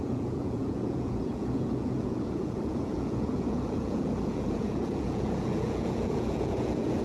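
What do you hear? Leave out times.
A 600-ton HVAC cooling tower running: a steady drone from its fan with a rushing hiss of falling water.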